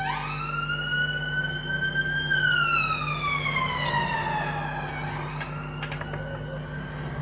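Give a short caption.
A wailing siren.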